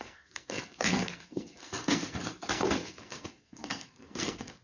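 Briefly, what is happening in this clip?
A small knife cutting and scraping through packing tape on a cardboard parcel, a run of short irregular scrapes, rips and knocks.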